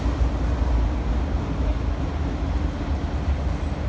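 Freight train of autorack cars rolling past, a steady rumble of wheels on rails.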